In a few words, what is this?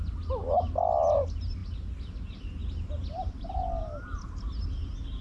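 dove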